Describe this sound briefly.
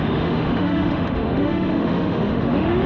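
360 sprint car V8 heard from the cockpit at racing speed on dirt.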